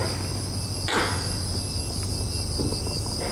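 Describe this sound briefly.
Gray langur giving loud, short alarm barks, about a dozen at uneven intervals, some in quick pairs; the alarm was raised at a leopard stalking nearby. A steady high buzz of insects runs underneath.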